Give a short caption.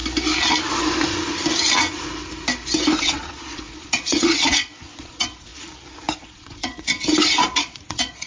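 A steel spoon stirring cauliflower and masala frying in an aluminium pressure cooker, with irregular metal scrapes and clinks against the pot.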